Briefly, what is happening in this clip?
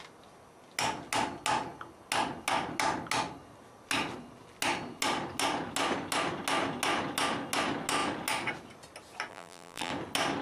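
Hammer blows on a hand-held chisel cutting into a steel block clamped in a vise.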